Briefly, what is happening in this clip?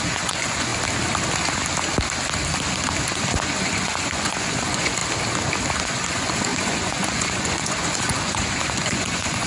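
Steady rain falling, an even hiss broken by many irregular sharp ticks of drops striking close by.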